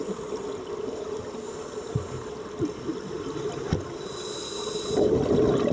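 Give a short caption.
Scuba breathing heard underwater.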